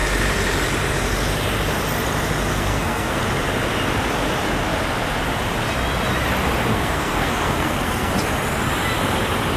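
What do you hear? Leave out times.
Busy city road traffic heard from a bicycle.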